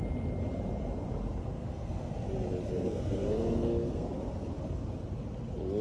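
Steady low rumble throughout, with faint voices talking in the background around the middle.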